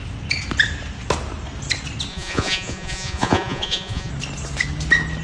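Doubles tennis rally on a hard court: a quick, irregular run of sharp pops as rackets strike the ball and the ball bounces on the court, with a few short sneaker squeaks in between.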